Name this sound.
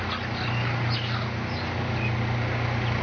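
chicken flock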